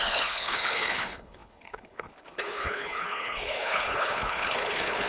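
Mill-drill running as a twist drill bores a hole in steel. The machine noise cuts out about a second in, then returns about a second later as a steady hum with a hiss.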